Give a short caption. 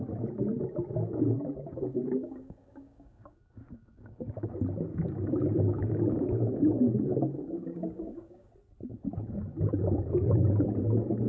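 Scuba exhalation bubbles from a diver's regulator, bubbling and gurgling muffled against an underwater camera housing.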